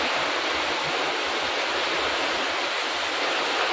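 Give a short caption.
Heavy rain pouring steadily onto leafy garden plants and a wet paved path, an even hiss at constant loudness.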